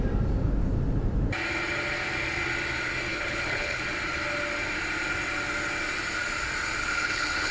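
A low rumbling room tone, then an abrupt cut about one and a half seconds in to a steady machine hum with hiss and several constant high tones, the running plant of a stainless-steel wine tank hall.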